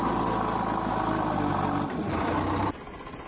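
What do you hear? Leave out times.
An engine running steadily.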